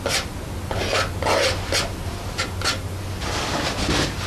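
Fingers rubbing a paper sticker flat onto a wooden box: a series of short scratchy rubbing strokes, then a longer rub and a soft knock near the end.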